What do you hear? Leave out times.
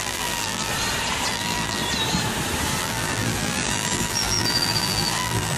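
A small indoor drone's propellers whirring steadily, with a faint wavering hum.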